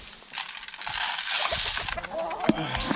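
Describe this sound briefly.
Chickens clucking as they are fed corn.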